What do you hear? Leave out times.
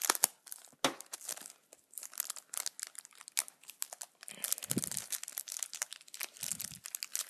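Packaging crinkling and crackling as small model aircraft parts are unwrapped by hand: a dense run of quick rustles and clicks.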